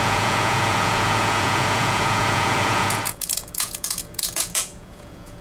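Steady machine hum of a 3D printer running, a low hum under several higher steady tones, cutting off about three seconds in. Then a few sharp clicks and knocks as the plastic build tray and printed parts are handled.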